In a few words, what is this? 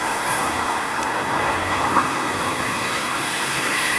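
background noise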